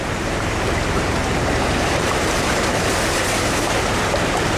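Steady rush and splash of muddy floodwater around a vehicle's front tyre as it drives through a flooded dirt road, with a low engine hum underneath.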